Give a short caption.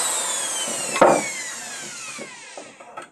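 Corded electric drill running at speed, boring through a wooden board, with a steady high whine.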